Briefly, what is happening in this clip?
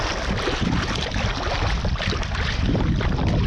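Wind buffeting the microphone with a low, gusting rumble, over choppy sea water slapping and splashing against a sea kayak's hull as it is paddled along.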